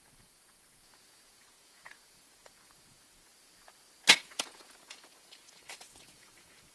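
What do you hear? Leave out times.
Compound bow shot.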